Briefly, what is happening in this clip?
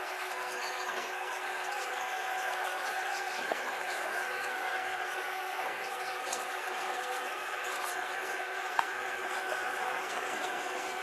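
Motor drive of a slowly rotating viewing platform, squealing and rubbing steadily as it turns, with a few faint clicks.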